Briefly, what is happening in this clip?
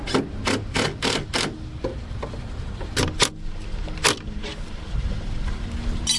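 Cordless impact driver working a fitting on a plywood concrete form.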